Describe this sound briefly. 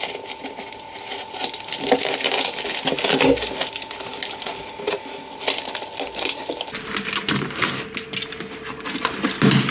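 A taped cardboard parcel being cut and torn open by hand: packing tape and cardboard tearing, with scattered clicks, crackles and rustles of handling.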